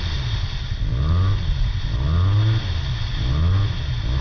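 Arctic Cat Wildcat side-by-side engine revving in repeated surges, about four rises in pitch, as it churns through deep mud under load.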